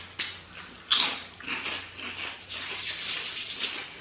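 Crunching and chewing of ridged potato chips: a handful of short, sharp crunches spaced about half a second to a second apart, over a low steady hum.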